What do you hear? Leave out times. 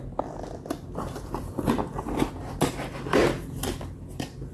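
Packaging being handled and opened.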